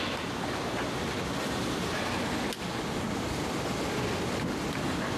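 Steady rushing noise, with one sharp click about two and a half seconds in as a long-neck utility lighter is sparked at a cast-iron ring gas burner.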